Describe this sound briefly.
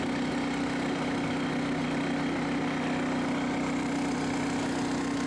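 Small engine of a forest monorail carriage running steadily as it travels along its rack rail, with a constant low hum.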